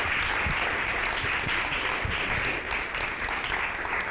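Audience applauding: a roomful of people clapping steadily, thinning out near the end.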